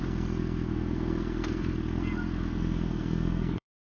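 Motorcycle engine idling steadily while stopped in traffic. It cuts off abruptly just before the end.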